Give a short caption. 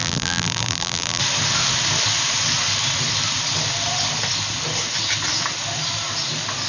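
Diced chicken, carrots and green capsicum sizzling gently in a metal pan on a very low flame.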